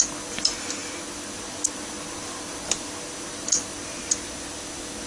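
Handling noise: six faint, sharp clicks and taps at uneven intervals as the phone and camera are held and moved, over a faint steady hum and a thin high whine.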